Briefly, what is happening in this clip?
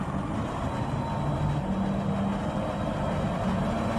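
Claas Jaguar 950 forage harvester running under load while chopping maize with its Kemper Stalkbuster header: a loud, steady mechanical din of engine, header drums and chopper.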